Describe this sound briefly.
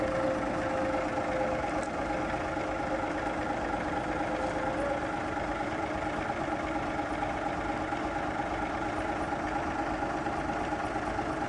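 Small diesel switcher locomotive's engine idling steadily.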